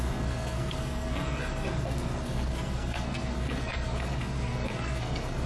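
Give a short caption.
Close-miked eating sounds of a meal eaten by hand: chewing and wet mouth noises with small clicks of fingers working rice, fried milkfish and sambal, over a steady background hum.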